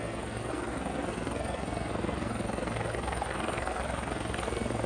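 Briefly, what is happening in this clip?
Rotorcraft running steadily overhead or on board: a continuous whirring with a fast low pulse of the blades and a thin high whine, holding an even level throughout.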